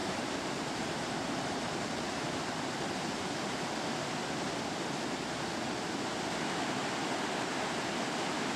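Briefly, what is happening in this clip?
Steady rush of fast-flowing river water, an even unbroken noise.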